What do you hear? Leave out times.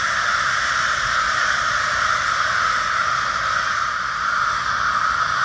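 A huge flock of crows cawing all at once, a dense, steady din of overlapping calls with no single voice standing out.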